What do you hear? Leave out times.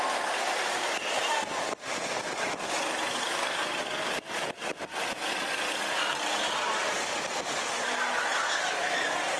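Go-kart engines running as several karts lap the track: a loud, steady engine noise with a few brief dips in level.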